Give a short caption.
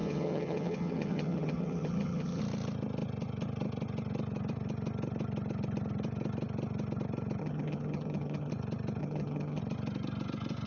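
1993 Yamaha RX 100's two-stroke single-cylinder engine idling steadily through its silencer.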